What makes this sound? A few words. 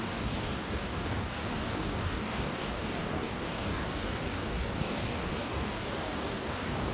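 noise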